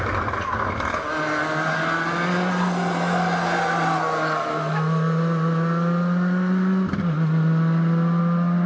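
Ford Escort WRC's turbocharged four-cylinder engine held at high revs under load, a steady drone with a brief dip about seven seconds in, like a gear change.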